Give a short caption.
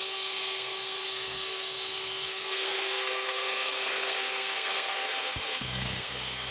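Electric chop saw running and cutting square metal tubing: a steady motor whine under the hiss of the blade biting through the metal.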